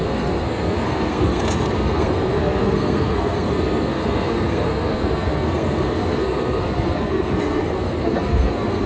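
Steady low rumbling noise, unbroken and without rhythm.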